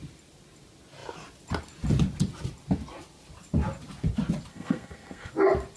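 Great Pyrenees puppy playing boisterously on carpet: irregular thumps and scuffles, in clusters, with one short, louder burst near the end.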